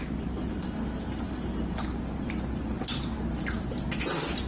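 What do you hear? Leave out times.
People chewing and eating momos: faint wet mouth sounds and small clicks over a steady low room hum.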